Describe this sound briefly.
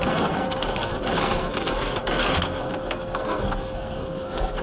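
Automatic car wash at work.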